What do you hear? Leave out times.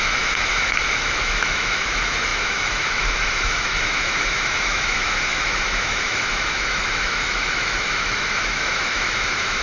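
Steady rushing of stream water and pouring rain, muffled through a waterproof camera housing.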